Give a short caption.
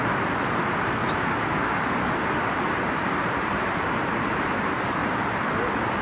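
Steady roar of road traffic, a continuous even rushing with no engine note standing out.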